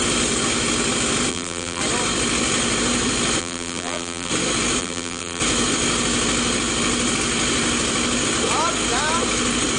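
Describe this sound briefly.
Freshly swapped turbocharged Honda four-cylinder engine starting right up and idling steadily.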